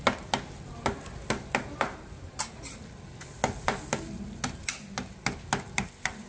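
Metal spatula clacking and scraping on a flat steel griddle while scallion pancakes are pressed and turned, about two to three sharp taps a second with a short pause in the middle, over the sizzle of frying.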